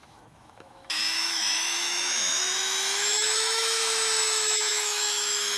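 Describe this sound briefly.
Small electric drill whining steadily as its bit cuts into a steel motorcycle frame, drilling out a broken bolt so the hole can be tapped for an M6 helicoil.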